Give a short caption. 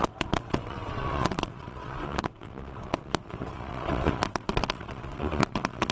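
Aerial fireworks display: a run of deep booms from bursting shells, with dense crackling and popping between them.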